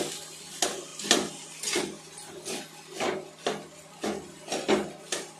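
A metal ladle or spoon scraping and tapping on a dosa griddle in short strokes, roughly two a second, while dosa batter is spread on it.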